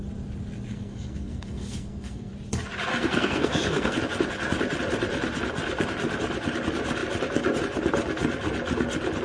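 Raw cauliflower florets tumbling and rubbing against each other and the sides of a plastic mixing bowl as it is shaken to coat them with seasoning: a steady rustling rattle that starts suddenly about two seconds in.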